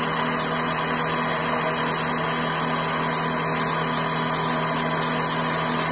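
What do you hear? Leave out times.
CNC knee mill roughing aluminum plate with a quarter-inch solid carbide end mill at about 2000 rpm: a steady hiss from the spray-mist coolant over the even hum of the spindle and the cut. It stays unchanged throughout.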